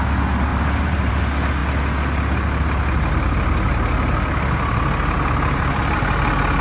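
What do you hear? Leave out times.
A 2004 fire pumper truck's diesel engine idling with a steady low hum.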